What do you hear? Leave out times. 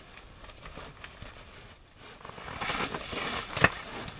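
Firewood and birch bark being handled beside a small wood stove: irregular knocks, light clatter and rustling.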